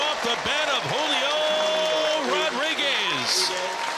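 Spectators yelling and cheering for a home run: many short voice calls overlapping, one drawn out for about a second near the middle.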